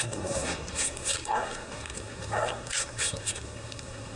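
A filleting knife working along a swordfish's backbone, with scattered sharp clicks over a steady low hum. Two short yelps come about a second and a half and two and a half seconds in.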